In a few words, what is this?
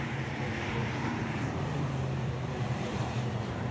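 race car engine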